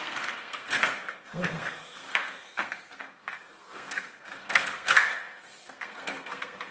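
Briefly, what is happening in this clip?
Stiga rod-hockey table in play: the metal control rods are pushed, pulled and twisted, rattling and clicking in the plastic table, and the puck and plastic players knock against each other and the boards. It comes in busy clusters of clicks with a couple of short lulls.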